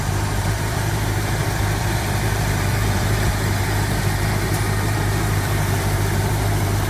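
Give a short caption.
Case 300 tractor engine running steadily while pulling a Case 75 pull-type combine, with the combine's harvesting machinery running as it takes in buckwheat. A strong, even low engine note sits under a dense mechanical rush.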